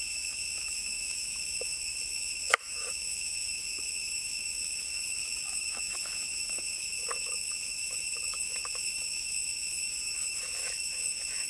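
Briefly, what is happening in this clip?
Forest insect chorus droning in several steady high tones, over a kitchen knife cutting shallots and chilies on a wooden cutting board.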